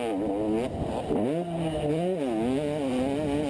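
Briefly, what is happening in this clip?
Yamaha motocross bike's engine revving hard, its pitch climbing and dropping again and again as the rider accelerates, shifts and backs off around the track, heard close on the bike with low wind rumble.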